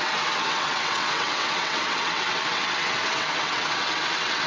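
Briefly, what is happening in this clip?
John Deere 6R-series tractor running under load as it pulls a loaded slurry spreader, growing louder as it comes closer, with a steady mechanical whine over the engine.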